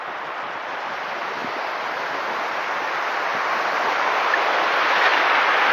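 Shallow surf washing up a sandy beach at the water's edge: a steady rush that swells to its loudest near the end as a breaking wave sweeps in around the microphone.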